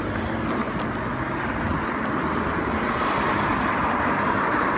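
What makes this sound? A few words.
car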